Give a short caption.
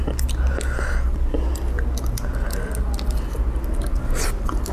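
A person biting and chewing shellfish close to the microphone, with many sharp cracks and crunches of shell. A steady low hum runs underneath.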